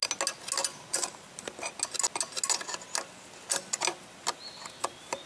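A 12 mm wrench tightening the nuts that hold a Weber carburetor to its intake manifold: a run of sharp, irregular metal clicks and ticks, a few every second.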